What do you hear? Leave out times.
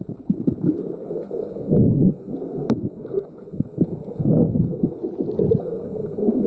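Muffled water sounds picked up by a phone in a waterproof case held under water: irregular gurgling and sloshing in uneven surges.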